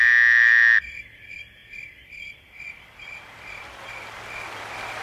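A frog's loud, buzzing call that cuts off abruptly about half a second in. It is followed by a quieter chirp repeating about twice a second, which fades as a hiss builds.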